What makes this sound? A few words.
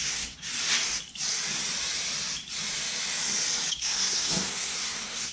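spray can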